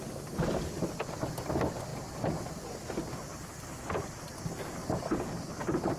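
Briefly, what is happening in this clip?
Inside the cabin of a Citroën Saxo driving over a rough gravel track: a continuous rumble of tyres on loose stones, broken by frequent short knocks and rattles from gravel striking the car and the suspension working over ruts.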